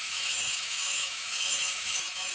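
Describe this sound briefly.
Angle grinder with a diamond cutting blade running against a granite stair step, roughening the surface to make it anti-slip. The grinding is loud and continuous, rising and falling as the blade is pressed and worked across the stone.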